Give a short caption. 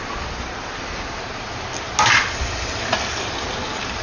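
Oil sizzling steadily in a kadhai as a green paste of ginger, garlic, coconut and coriander fries.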